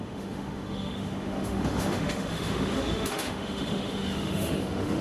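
Street traffic noise swelling, with a faint high-pitched squeal and a few sharp clicks over it, like a heavy vehicle passing.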